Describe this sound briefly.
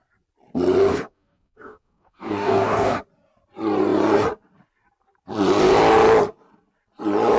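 A bear roaring.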